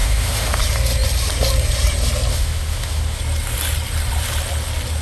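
Wind rumbling on the microphone, with a few faint rustles and steps of someone walking through tall grass.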